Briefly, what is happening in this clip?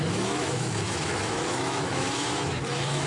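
Several demolition derby cars' V8 engines running at once, revving up and down repeatedly over a dense, continuous exhaust noise.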